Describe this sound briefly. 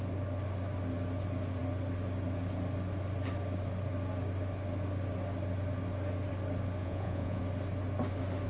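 Steady low machine hum, with a few faint clicks from handling a small plastic applesauce cup.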